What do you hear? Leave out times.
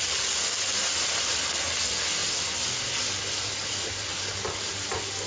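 Water poured into a small frying pan of onion and tomato paste fried in hot oil hisses and sizzles.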